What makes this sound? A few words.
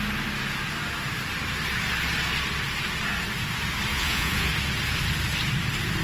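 vehicle engine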